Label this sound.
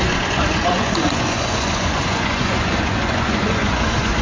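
van engine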